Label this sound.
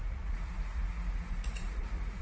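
computer mouse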